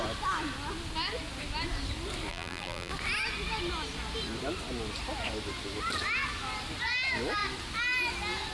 cologne, römerpark, playground
soundmap nrw: social ambiences/ listen to the people in & outdoor topographic field recordings
4 August 2009, ~16:00